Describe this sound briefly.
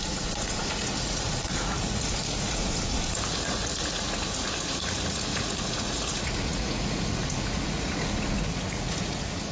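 Gram-flour-battered bajjis deep-frying in hot oil: a steady sizzle with frequent sharp crackles.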